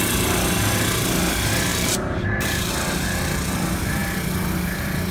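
Oscillating spindle sander running, its sanding drum grinding against the curved edge of a wooden board with a loud, hissing rasp over the motor's hum. The sanding hiss drops out briefly a little over one and a half seconds in. It stops near the end as the board comes off the drum, leaving the machine running.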